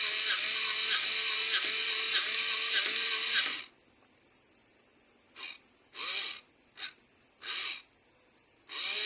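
Small electric motor of a homemade remote-controlled helmet robot driving its visor wiper, whirring with a regular click nearly twice a second; it stops about three and a half seconds in, followed by a few short, fainter bursts. Crickets chirr steadily in the background.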